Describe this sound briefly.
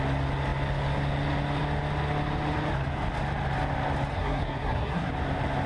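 Onboard sound of a ministox racing Mini's engine running hard at fairly steady high revs, its pitch dipping slightly now and then, over continuous road and wind noise.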